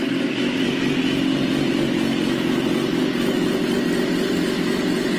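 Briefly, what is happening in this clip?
BMW S1000RR sport bike's inline-four engine idling steadily, heard at the exhaust. Its engine speed drifts slightly up and down a couple of times.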